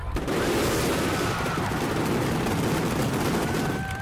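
Aerial fireworks barrage: a dense, rapid run of shell bursts that merges into one continuous din and thins out near the end.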